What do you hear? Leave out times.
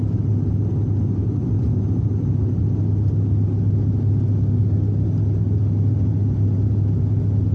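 Cabin noise inside a Bombardier Dash 8 Q400 turboprop on final approach with the landing gear down: a steady low propeller drone under the rush of engine and airflow.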